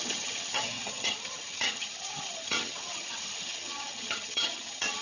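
Shrimp frying in garlic butter in a pan, a steady sizzle, with a utensil stirring and knocking against the pan in several sharp clicks.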